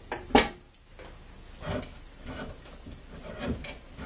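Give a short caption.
Heavy-duty steel tie rod and its threaded tie rod ends being handled on a wooden workbench as the ends are screwed in and the bar is shifted into line: irregular rubbing and scraping with scattered clicks and knocks.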